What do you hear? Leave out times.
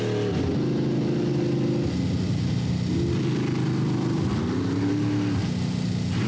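Mud racing super truck engine revving hard on the throttle, its pitch climbing and dropping again and again, with several sharp drops as the driver lifts off.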